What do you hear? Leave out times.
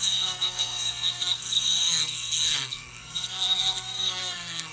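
Dremel rotary tool with a cut-off wheel cutting into a small part, with a grinding hiss.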